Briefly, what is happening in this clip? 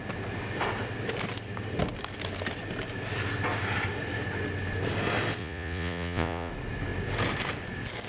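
Moulding sand scraped and rubbed by hand in a metal casting flask, with scattered knocks and clatter as the flask and a flat metal plate laid on it are handled on the bench.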